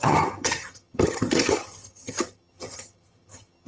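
Clear plastic shrink wrap being torn and pulled off a sealed trading card box: a run of irregular crinkling rips, the loudest a little after the start.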